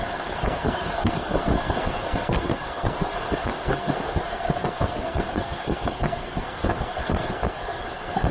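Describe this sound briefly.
DR1AMv diesel multiple unit running at speed, heard from inside the carriage: a steady drone of the running gear and engine with frequent sharp clicks and knocks from the wheels on the track and the rattling car body.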